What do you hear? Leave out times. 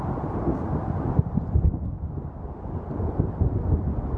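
Thunder rumbling: a low, continuous, uneven roll with no sharp crack.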